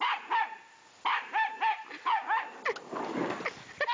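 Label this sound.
dog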